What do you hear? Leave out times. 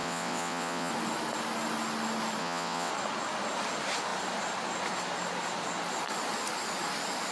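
Insects chirring steadily in a high, evenly pulsed trill.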